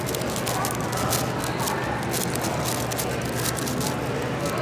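Rapid clicking and rattling of a MoYu AoShi WRM 6x6 speed cube as its layers are turned quickly, over a steady background hum of a busy hall.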